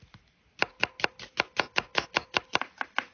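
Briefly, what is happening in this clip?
Knife slicing onions on a wooden cutting board.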